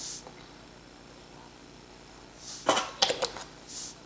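A few quick clicks and taps, about three seconds in, as the plastic brush cap comes off a small glass bottle of model cement, set among short soft hisses over quiet room tone.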